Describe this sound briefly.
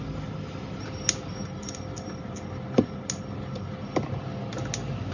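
A few separate light clicks and taps.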